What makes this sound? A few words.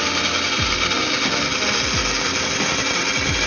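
model train motor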